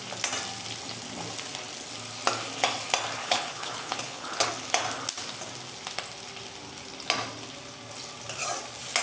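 Sliced onions and garlic frying in oil in a kadai on a low flame, with a steady sizzle. A steel spatula scrapes and taps against the pan at irregular moments as the pieces are stirred.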